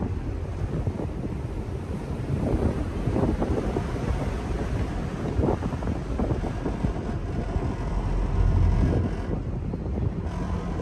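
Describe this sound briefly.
Wind buffeting the microphone over the low rumble of a river boat's engine and water.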